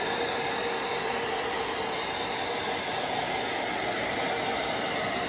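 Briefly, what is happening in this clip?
Handheld hair dryer running steadily: a constant hum under a rush of air, the upper part of the sound wavering as it is swept back and forth to dry wet acrylic paint on a canvas.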